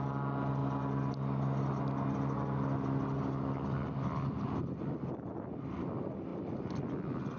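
Single-engine floatplane at full power on its takeoff run, its engine and propeller droning at a steady pitch for about four seconds, then breaking up into a rougher rushing sound as the plane pulls away.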